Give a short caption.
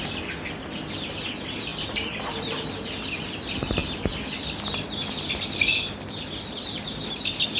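A brooder full of five-week-old chicks, Barred Plymouth Rocks, Golden Buffs and Easter Eggers, peeping and chirping continuously. A few louder single calls stand out now and then.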